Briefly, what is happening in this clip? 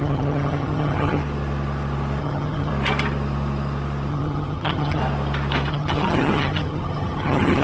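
John Deere 1410D forwarder's 6.8-litre diesel engine running steadily.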